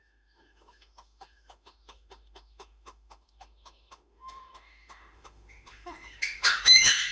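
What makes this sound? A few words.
francolin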